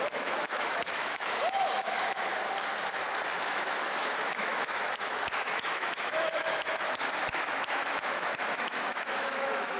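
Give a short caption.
Applause from a small crowd of players and spectators, many hands clapping together.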